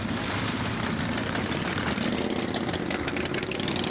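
A group of cruiser motorcycles riding past at low speed, many engines running together in a loud, steady mass.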